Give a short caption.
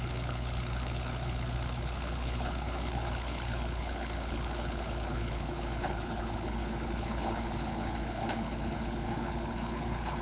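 Hindustan 60 tractor's diesel engine running steadily under load as it pulls a tractor-driven rotary implement through dry crop stubble.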